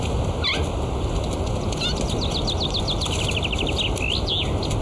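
A songbird singing in woodland: one falling whistle about a second in, then a phrase of short high notes that speeds into a fast trill and ends with a rising flourish.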